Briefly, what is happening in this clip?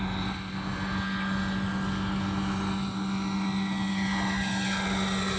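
Radio-controlled scale model Bell 212 helicopter in flight.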